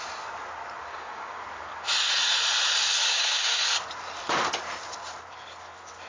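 Aerosol brake cleaner sprayed in one steady hiss of about two seconds, flushing out a ratchet head whose reversing lever is stuck. A sharp click follows, then light clicking as the ratchet parts are handled.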